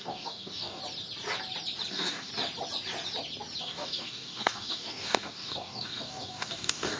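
Chickens clucking and chirping faintly, in many short falling high calls, with two sharp clicks in the second half.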